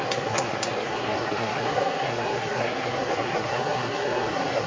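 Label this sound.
stove igniter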